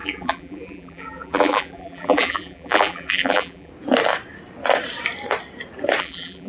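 Raw, uncooked basmati rice grains being crunched between the teeth: irregular sharp cracks, about two a second.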